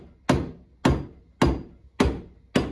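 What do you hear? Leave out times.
Hammer blows on metal at a cast-iron swivel bench vise: three strikes.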